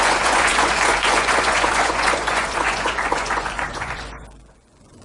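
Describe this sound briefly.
Audience applauding.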